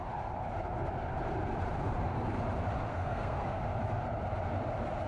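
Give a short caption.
Victoria line Underground train running through its tunnel, heard from inside the carriage as a steady, loud rumble of wheels on rails.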